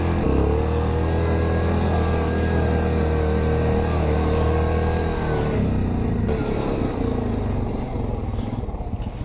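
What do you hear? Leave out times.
Yamaha Grizzly 700's single-cylinder four-stroke engine running under steady throttle as the ATV climbs over grass.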